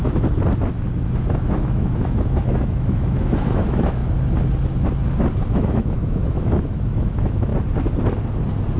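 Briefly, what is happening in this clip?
Motorcycle riding on the open road: the engine runs as a steady low hum under heavy wind buffeting on the microphone.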